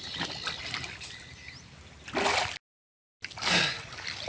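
Pond water sloshing and splashing quietly as a cast net is worked through it, with two brief splashes, the second following a short cut to silence.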